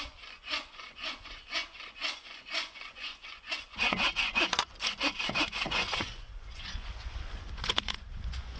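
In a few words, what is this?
hand saw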